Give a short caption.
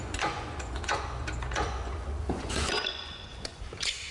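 Hydraulic engine hoist and steel engine stand being worked.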